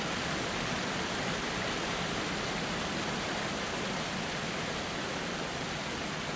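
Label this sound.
waterfall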